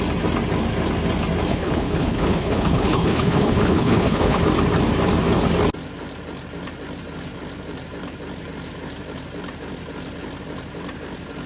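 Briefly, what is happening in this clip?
An engine or motor running steadily at close range.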